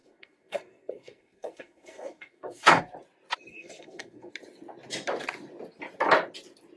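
A wooden door being handled and opened: scattered clicks and knocks from the latch and handle, a loud thump about two and a half seconds in, and a couple more knocks and shuffles near the end.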